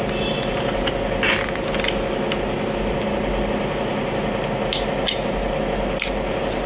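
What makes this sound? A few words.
laptop disassembly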